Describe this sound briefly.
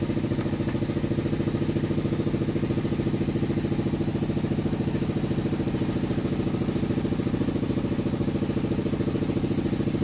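An engine or motor running steadily at an even speed, with a fast regular pulse, loud enough to cover the knife work.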